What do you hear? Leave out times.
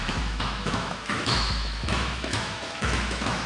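A basketball dribbled over and over on an indoor court floor, with short high sneaker squeaks as the players shuffle and cut side to side.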